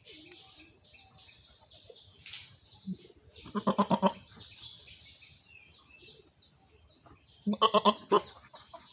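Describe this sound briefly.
Goats bleating.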